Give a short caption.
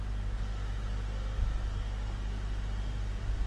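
Steady low hum with an even hiss: room background noise.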